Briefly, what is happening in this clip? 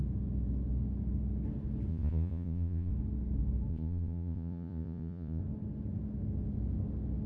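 LiuGong 915 excavator's diesel engine and hydraulics running steadily under load while the bucket dumps, swings and digs.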